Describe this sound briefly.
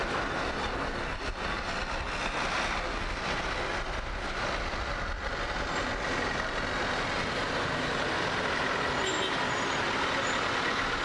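Boeing 787-10's Rolls-Royce Trent 1000 turbofan engines running steadily at taxi power as the airliner turns and lines up on the runway.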